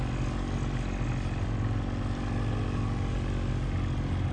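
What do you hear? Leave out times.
Boat motor running steadily at trolling speed, an even drone with a layer of wind and water noise.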